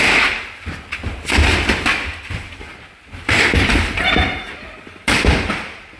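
Boxing gloves thudding as punches land during close-range sparring: five sharp thuds roughly one to two seconds apart, with fainter knocks between.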